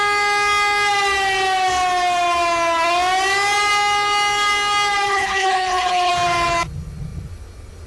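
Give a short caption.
A steady low rumble.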